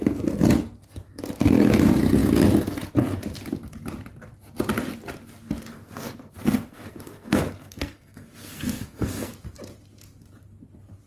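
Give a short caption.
A cardboard shipping box being opened by hand: scissors cutting along the packing tape, tape ripping, and cardboard flaps being pulled and torn open, in irregular rasping stretches with a few sharp clicks.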